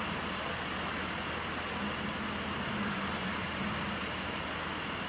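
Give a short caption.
Kobelco SK200 hydraulic excavator's diesel engine running steadily under load as the machine swings and works its boom.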